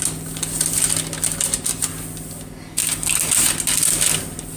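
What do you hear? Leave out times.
Spatula spreading génoise sponge batter across a parchment-lined baking tray: irregular soft scrapes and crinkling of the baking paper.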